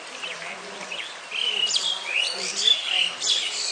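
Small birds chirping: a busy run of quick, high chirps that grows louder from about one and a half seconds in.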